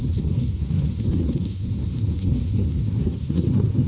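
Wind buffeting the microphone as a steady low rumble, with faint irregular crunches of footsteps in dry sand, roughly two a second.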